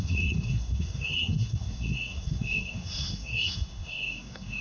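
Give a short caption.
Red-backed Scrub-Robin singing.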